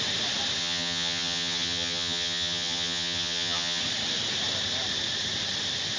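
Steady high-pitched drone of insects, even and unbroken throughout.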